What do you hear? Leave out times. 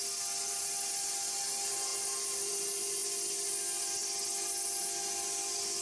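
CNC router spindle cutting a stone tombstone with water coolant: a steady whine of several held pitches over a bright hiss from the bit grinding the wet stone.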